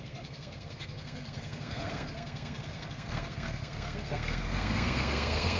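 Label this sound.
motorcycle engine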